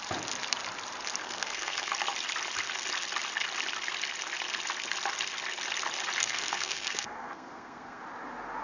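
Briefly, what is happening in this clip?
Battered cod fillets deep-frying in a pan of hot oil: a steady sizzle with dense crackling and small pops.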